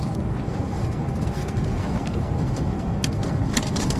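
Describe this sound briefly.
A hand saw cutting through wood in a quick, steady back-and-forth rhythm.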